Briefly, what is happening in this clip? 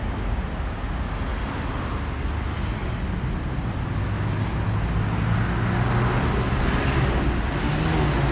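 Road traffic: cars running along the street beside the walkway.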